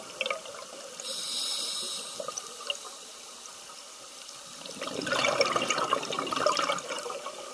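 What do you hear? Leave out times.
Scuba diver breathing through a regulator underwater: a short hiss on each inhale.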